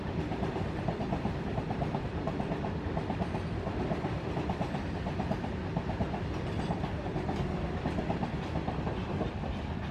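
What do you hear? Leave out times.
A long rake of BCNHL covered freight wagons rolling past at speed, the wheels rattling and clicking steadily over the rail joints.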